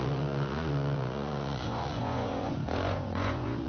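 Dirt bike engine pulling up a steep trail climb, running steadily and then revving down and back up several times in the second half as the throttle is worked.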